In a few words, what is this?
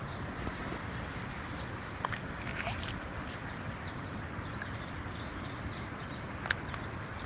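pouring water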